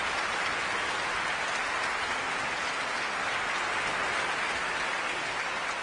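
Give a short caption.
Audience applauding steadily just after an orchestra's final chord cuts off.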